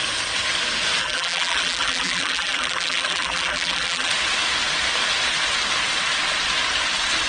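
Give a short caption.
Cherry tomatoes frying in oil in a nonstick pan, with a steady sizzle.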